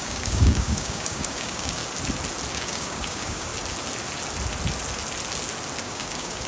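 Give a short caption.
Steady rain falling, a continuous hiss with a fine patter of individual drops.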